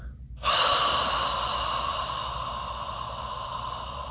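A man's long breathy exhale close to the microphone, a sigh of about four seconds that starts sharply just after half a second in and slowly fades away.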